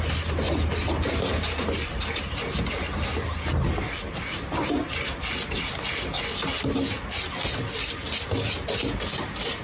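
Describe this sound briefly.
Bristle brush stroking finish onto the twisted stem of an apple-burl goblet: quiet, repeated brushing and rubbing against the wood, with a few soft knocks.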